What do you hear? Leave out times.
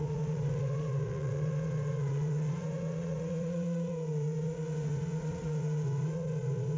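Small multirotor (FPV-style) drone's motors and propellers buzzing steadily, the pitch wavering slightly with throttle.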